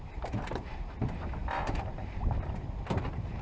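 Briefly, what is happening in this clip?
Footsteps on an aluminium gangway and floating dock, an irregular knock with each step, over a steady low rumble of wind on the microphone.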